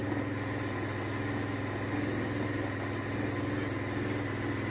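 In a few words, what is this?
scooter engine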